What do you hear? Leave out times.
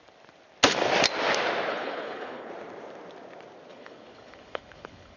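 Three shots from a Norinco M305 semi-automatic rifle in .308 Winchester.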